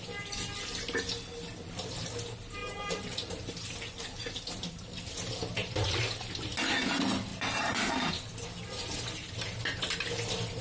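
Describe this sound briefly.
Tap water running over a metal pot lid into a stainless steel sink as dishes are rinsed.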